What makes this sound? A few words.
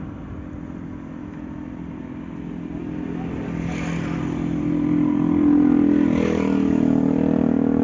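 vehicle engine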